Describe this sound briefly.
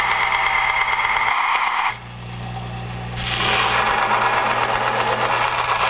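Kalamazoo belt grinder running with a steady motor hum while the edge of a Kydex thermoplastic holster is pressed against the moving abrasive belt, giving a scraping sanding sound.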